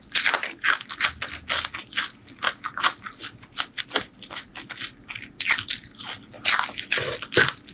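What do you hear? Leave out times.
Close-miked crunchy chewing and biting: a dense run of sharp crunches as raw vegetable and crisp food are chewed.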